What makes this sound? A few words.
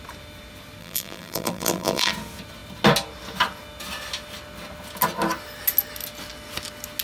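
metal parts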